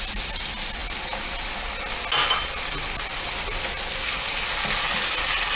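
Grated carrot, leek and garlic sizzling steadily in hot fat in a frying pan, with soy sauce just poured in, while a wooden spoon stirs them. One sharp knock sounds about two seconds in.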